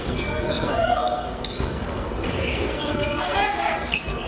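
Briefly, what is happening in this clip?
Basketball practice on a hardwood gym floor: balls bouncing repeatedly, with players calling and shouting over them, echoing in the large hall.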